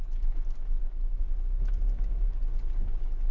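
Camper van's engine running as it moves slowly across a gravel parking lot: a steady low rumble heard from inside the cab.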